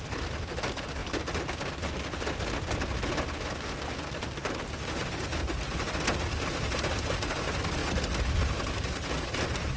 Soundscapes > Nature
rain in car (2)
Was in my car after work and recorded the sounds of the rain hitting from the inside
rain, car, thunderstorm, field-recording, rainstorm, nature, storm